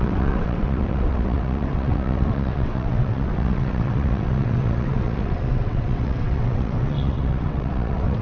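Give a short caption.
Steady city street traffic: motor vehicles running past.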